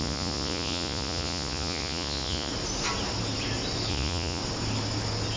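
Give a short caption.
Insects chirring steadily in two high-pitched bands.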